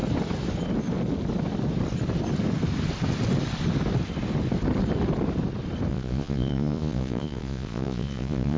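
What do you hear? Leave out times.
Wind buffeting the microphone in a steady low rumble, over small waves lapping at the water's edge.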